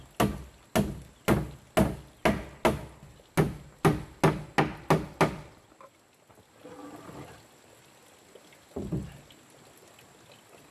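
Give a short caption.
Hammer nailing rough-sawn wooden planks.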